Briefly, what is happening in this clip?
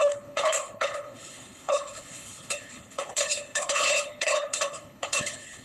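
Metal spoon scraping and knocking against the inside of a stainless steel saucepan as tomato sauce is scooped out.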